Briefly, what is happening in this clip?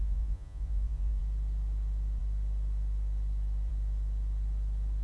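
Steady low hum with nothing else heard; no sound of the crash on screen comes through.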